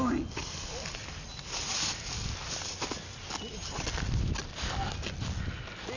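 A man groaning and gasping in short wordless bursts, with scuffling footsteps and clicks on dry leaves and pavement, and a hissy breathy swell about two seconds in.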